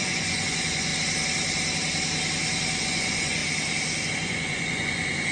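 SIPUXIN 50L vacuum emulsifying mixer running, its homogenizer and agitator blades turning in cream: a steady machine hum with a constant high whine.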